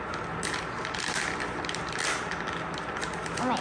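Plastic bag of shredded mozzarella crinkling and crackling as it is handled and pulled open, with a few sharp crackles about one and two seconds in.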